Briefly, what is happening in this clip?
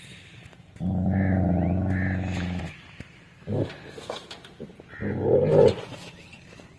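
Dog growling: two long, low growls.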